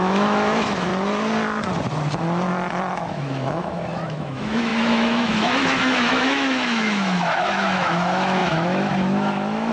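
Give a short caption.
Toyota Celica GT-Four ST165 rally car's turbocharged four-cylinder engine revving hard, its pitch climbing and dropping again and again through gear changes and lifts, with tyre squeal as the car slides through corners.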